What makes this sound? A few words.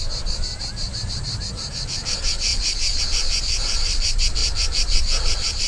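insects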